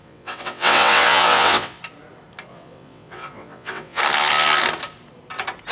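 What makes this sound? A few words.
power tool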